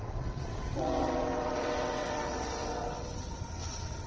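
Freight train hauled by diesel locomotives passing close by with a steady low rumble. About a second in, the lead locomotive sounds one chord on its multi-chime air horn for about two seconds, the pitch sagging slightly as it goes by.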